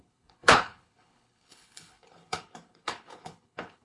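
The front latch of a DeWalt plastic tool box snapping shut with one sharp, loud clack about a second in. A few lighter plastic clicks and knocks follow as the latches on the lid are worked.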